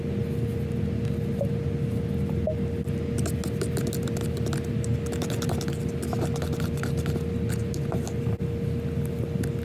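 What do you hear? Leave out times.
Powder hair bleach and developer being stirred in a plastic tub with a tint brush: scratchy, wet scraping of the brush in the paste, with a few sharp clicks and taps against the tub.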